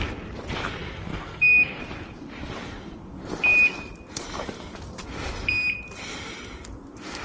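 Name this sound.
beeper collar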